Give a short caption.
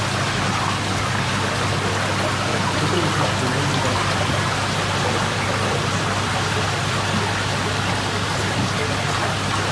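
Aerated koi tank: a steady fizzing, pattering hiss of air bubbles rising and breaking at the water surface, with a faint steady low hum beneath.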